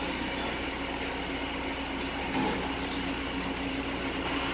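Steady low engine drone, with a single knock a little past halfway.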